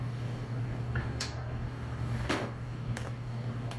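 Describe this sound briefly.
Steady low hum of kitchen equipment.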